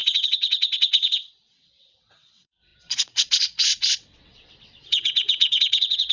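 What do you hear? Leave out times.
Caged cucak jenggot (grey-cheeked bulbul) singing loudly and continuously.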